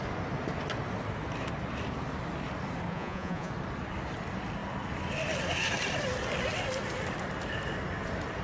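Radio-controlled scale crawler with a Land Rover Defender body creeping slowly over leaf litter and grass: a steady low hum from its electric motor and geartrain, with small scattered crackles from the tyres on dry leaves.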